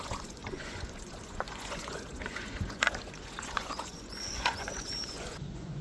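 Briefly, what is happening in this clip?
Wet squelching and squishing of hands kneading raw beef chunks with chopped onion and oil, marinating the meat, in irregular squeezes.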